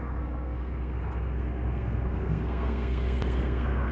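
Hydraulic excavator's diesel engine running steadily with a low hum.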